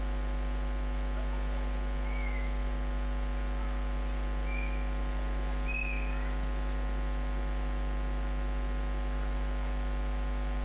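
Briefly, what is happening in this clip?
Steady electrical mains hum with many buzzing overtones and a faint high whine, unchanged throughout.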